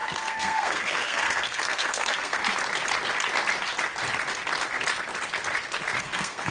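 Audience applauding steadily, with one short held cheer near the start.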